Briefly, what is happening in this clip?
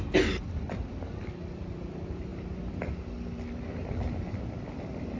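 Low rumble of a London Underground train carriage in motion.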